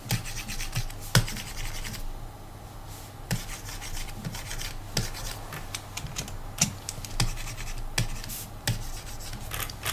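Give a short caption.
Irregular clicks and light scratching from hand-drawn brush strokes on a computer input device, over a low steady hum.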